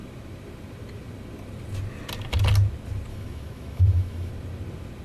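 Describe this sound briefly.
Clicking at a computer.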